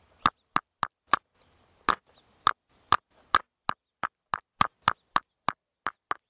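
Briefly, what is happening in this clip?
A bird pecking at a security camera's housing.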